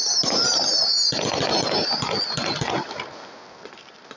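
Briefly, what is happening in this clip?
Fireworks going off.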